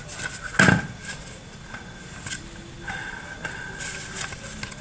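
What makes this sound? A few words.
drill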